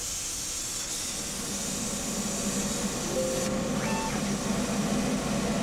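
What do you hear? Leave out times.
CNC plasma cutter's torch hissing steadily as the arc cuts 22-gauge sheet steel.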